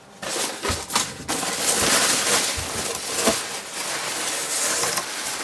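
Tissue-paper packing rustling and crinkling as it is handled and pushed aside in a cardboard box, with a few soft bumps.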